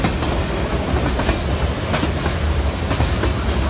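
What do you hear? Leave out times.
Freight train cars (tank cars and covered hoppers) rolling past close by, with a steady sound of wheels running on the rails.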